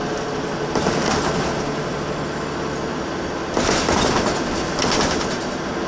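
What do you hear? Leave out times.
Volvo B10BLE single-deck bus heard from inside the cabin, its engine running steadily under road noise.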